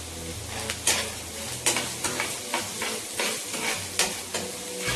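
Metal spoon stirring and scraping onions, capsicum and roasted peanuts around a non-stick kadai, about two to three scrapes a second, over a steady sizzle of frying in oil.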